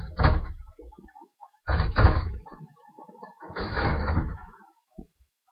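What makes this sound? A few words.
hutch knocking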